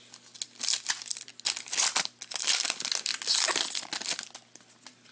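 Foil trading-card pack wrapper being crinkled and torn open by hand, in irregular crackling rustles from about half a second in until shortly before the end.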